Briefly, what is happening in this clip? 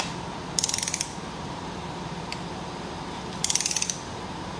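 A click-type torque wrench set to 22 ft-lb tightens BMW M20 head bolts in the first step of the torque sequence.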